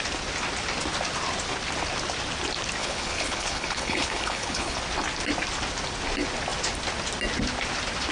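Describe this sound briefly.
A steady crackly hiss with several sharp clicks of a metal fork against a ceramic pasta bowl.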